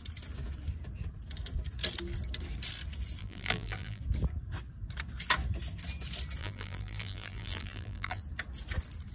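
Hand tools clinking against metal with irregular sharp clicks, a ratchet wrench and socket working bolts in a car's engine bay, over a low steady rumble.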